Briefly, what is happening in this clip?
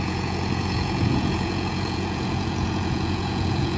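Trakstar tractor's diesel engine running steadily under load while puddling a flooded paddy field with a levelling board.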